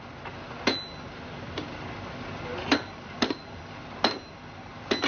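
Spike mauls driving steel rail spikes: sharp ringing metal clanks, about eight blows at an uneven pace as two workers strike in turn.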